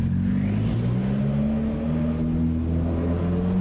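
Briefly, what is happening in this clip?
Subaru WRX's turbocharged flat-four running through a Tomei Expreme titanium single-exit exhaust while driving slowly, its deep exhaust note rising and falling in pitch as the throttle is opened and eased off.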